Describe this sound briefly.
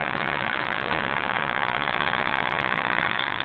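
Steady faint outdoor background noise with no distinct sound event.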